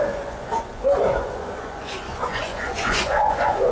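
A dog barking a few times, faint and distant.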